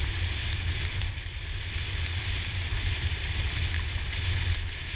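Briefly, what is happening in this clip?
Riding noise from a Yamaha T-Max 530 scooter at speed in heavy rain: a low wind rumble on the camera, the hiss of tyres throwing spray off the wet road, and raindrops ticking against the camera.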